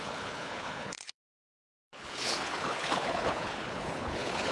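Surf washing on the beach with wind buffeting the microphone, a steady rushing noise. It cuts out to complete silence for about a second just after a second in, then resumes.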